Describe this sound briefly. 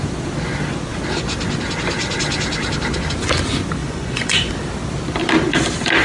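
Marker drawing on a paper plate.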